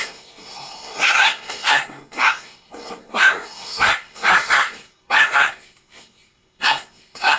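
Yorkshire terrier barking: about a dozen short, sharp barks in an irregular run, some coming in quick pairs.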